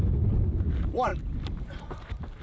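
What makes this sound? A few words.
wind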